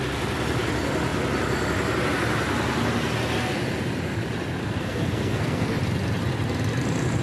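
Steady roadside traffic noise, with a motor-vehicle engine running close by.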